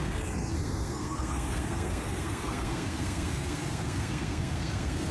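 Hand-pump pressure sprayer misting continuously, a steady even hiss over a low rumble.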